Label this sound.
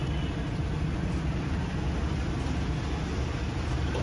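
background rumble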